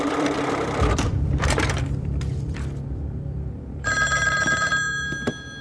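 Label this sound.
telephone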